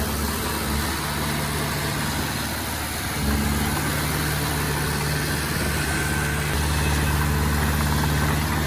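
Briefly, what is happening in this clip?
Bulldozer's diesel engine running steadily at working revs.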